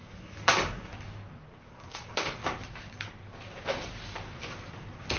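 Ballpoint pen tip scraping and picking at clear packing tape on a microphone's cardboard box, trying to cut it open without a cutter. A sharp rasp comes about half a second in, followed by several shorter scratches and taps with handling of the box.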